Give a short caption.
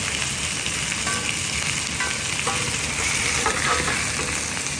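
Pacific halibut fillets sizzling steadily in butter in a hot pan during a hard sear, with a few sharp clinks against the pan as they are basted.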